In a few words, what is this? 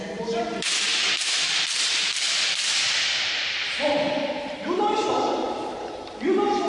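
shinai strikes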